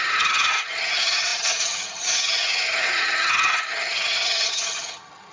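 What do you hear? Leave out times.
Turning tool cutting a spinning walnut blank on a wood lathe in a finishing pass.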